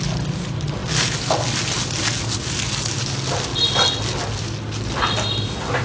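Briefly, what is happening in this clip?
Thin disposable plastic gloves crinkling and wet, perm-solution-soaked hair squishing close to the microphone as hair is wound onto perm rods, with scattered sharp clicks over a steady low hum.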